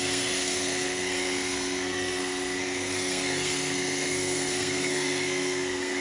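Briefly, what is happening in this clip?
Plug-in electric pressure washer running with a snow foam lance spraying: a steady motor hum with a hiss of spray.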